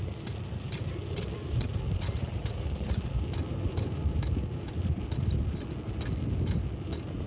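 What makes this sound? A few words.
footsteps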